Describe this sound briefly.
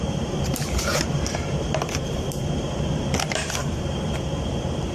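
Scattered short crackles and clicks from hands in disposable plastic gloves pulling chicken apart and handling a plastic food container, over a faint steady hiss.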